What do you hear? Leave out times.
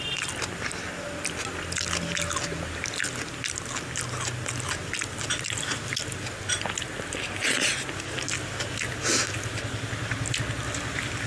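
Close-miked chewing and mouth noises of a person eating biryani by hand.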